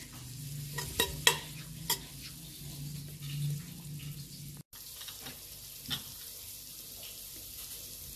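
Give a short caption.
A spoon stirring and clicking against a stainless steel pot, a quick run of taps.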